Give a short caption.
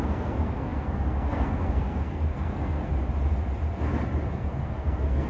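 Electric commuter train on the Keio–Toei Shinjuku Line through service running steadily, heard from inside the carriage: a continuous low rumble of wheels on rail and running gear, without stopping.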